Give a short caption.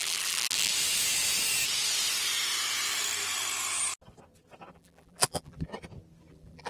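Hand work on the barn's metal door-latch brackets: scattered clicks, knocks and rubbing.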